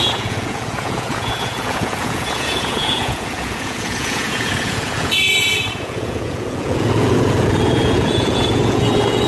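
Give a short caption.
Busy street traffic heard from a moving vehicle, with a steady low rumble of engines and tyres. Vehicle horns honk over it.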